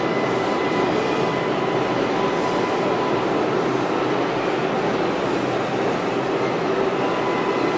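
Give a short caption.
Subway train running through a tunnel, heard from inside an R142A car: a steady rumble and rattle of wheels on rail, with faint thin wheel squeal coming and going as the car takes the tight curve of the City Hall loop.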